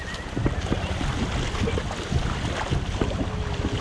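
Shallow water lapping and sloshing against a waterproof-housed action camera held at the surface, with wind buffeting the microphone: a steady low rumble broken by many small splashes.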